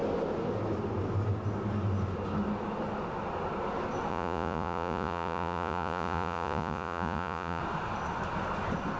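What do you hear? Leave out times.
Tram rolling along its tracks: a steady rumble of wheels on rail, with a few sharp clicks.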